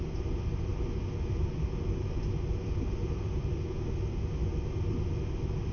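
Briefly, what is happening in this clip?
Steady running noise of a TER regional train heard from inside the passenger carriage while it travels, a low even noise with no breaks.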